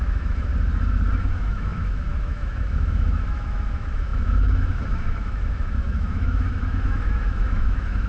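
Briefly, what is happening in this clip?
All-terrain vehicle engine running steadily at low speed, with a heavy low rumble and a few short thumps.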